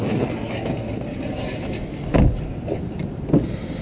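A vehicle door shut with a heavy thump a little past halfway through, followed about a second later by a lighter click, over low handling rumble.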